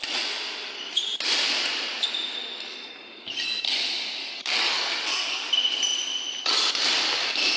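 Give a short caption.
Badminton rally.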